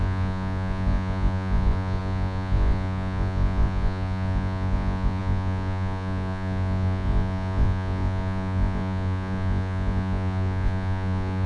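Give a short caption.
117 series electric train running at steady speed, heard from on board: a loud rumble of wheels on rail with the steady whine of its MT54D traction motors.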